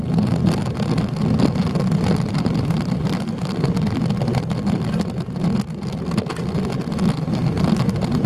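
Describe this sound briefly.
Steady low rumble of wind buffeting a bicycle-mounted camera's microphone, mixed with road-bike tyre noise on asphalt, riding uphill at a moderate pace.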